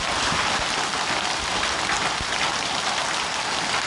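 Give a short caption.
Heavy hail and rain falling together: a dense, steady hiss of rain, with many sharp ticks of hailstones striking the ground.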